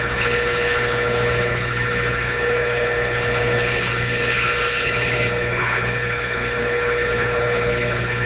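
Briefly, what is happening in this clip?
8-inch bench grinder running steadily at full speed, a level motor hum with several steady tones, while a single-point diamond dresser is drawn lightly across the spinning wheel to true out its radial run-out. A faint high hiss comes and goes over it.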